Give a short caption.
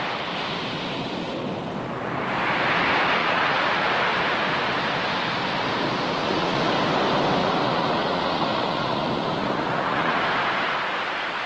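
Rushing, surf-like noise that swells and ebbs in slow waves.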